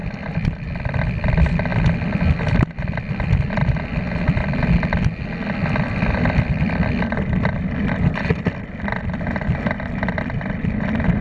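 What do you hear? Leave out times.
Mountain bike descending fast on a dirt trail: wind buffeting the camera microphone in a loud, steady rumble, with the tyres rolling over dirt and sharp knocks and rattles as the bike hits bumps.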